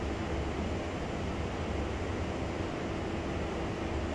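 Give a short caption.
Steady, loud din of factory machinery, with a deep hum underneath and a few faint steady tones over it.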